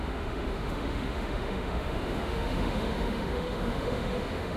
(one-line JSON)
{"title": "S+U Innsbrucker Platz - station elevator", "date": "2008-09-10 16:30:00", "description": "10.09.2008 16:30\nS + U Bahn Innsbrucker Platz, elevator (moves diagonally) up to the train platform.", "latitude": "52.48", "longitude": "13.34", "altitude": "37", "timezone": "Europe/Berlin"}